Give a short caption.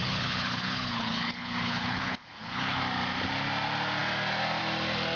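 Engine of a homemade all-wheel-drive low-pressure-tyre ATV revving up and down repeatedly as it is ridden through a wet field and mud puddles, with a few brief breaks in the sound.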